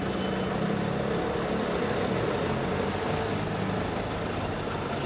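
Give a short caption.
Ferrari 599 GTO's 6.0-litre V12 idling steadily, a low even hum over street noise.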